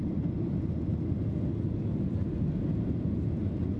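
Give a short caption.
Steady low rumble inside the cabin of a Boeing 737-800 climbing out just after takeoff: its CFM56-7B engines at climb thrust mixed with airflow over the fuselage, unchanging throughout.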